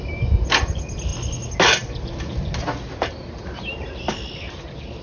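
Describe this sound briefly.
Birdseed poured from a canister into the top of a bird feeder.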